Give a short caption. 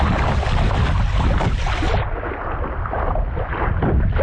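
Wind buffeting the microphone over steady sea and water noise around a kayak at sea, with no clear separate event.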